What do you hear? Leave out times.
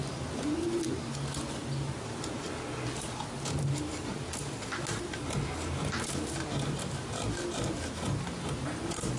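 A snap-off utility knife blade scraping and picking at crusted grime on the wooden body of an old hand plane, in irregular scratchy clicks and scrapes.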